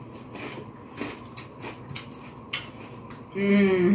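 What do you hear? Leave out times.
Crisp crunching as a raw sweet bell pepper stuffed with two Takis rolled tortilla chips is bitten and chewed: a run of sharp crunches.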